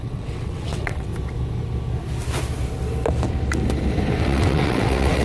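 Automatic car wash heard from inside the car: a steady low rumble, a sharp knock a little over three seconds in, then water and foam spraying against the windshield, growing louder from about four seconds in.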